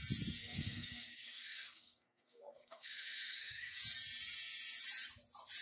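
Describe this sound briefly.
Electric tattoo machine buzzing steadily as the needle works ink into skin.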